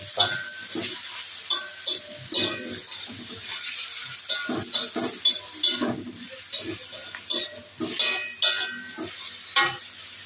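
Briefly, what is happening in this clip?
Metal spatula scraping and clanking irregularly against a metal wok as mangrove clam meat and aromatics are stir-fried, over a steady sizzle of hot oil.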